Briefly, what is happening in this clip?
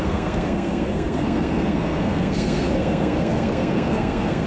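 Jet noise from an Airbus A330-300's Rolls-Royce Trent 772B engines as it climbs away.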